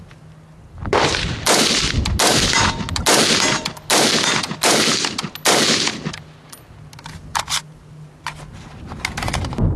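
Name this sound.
rifle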